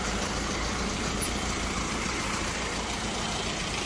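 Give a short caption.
Heavy machinery running at a distance.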